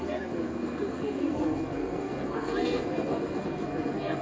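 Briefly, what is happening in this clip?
Inside a 2014 NovaBus LFS articulated hybrid bus: the Cummins ISL9 diesel and Allison EP50 hybrid drive keep up a steady low hum with a thin constant high tone, under passengers talking.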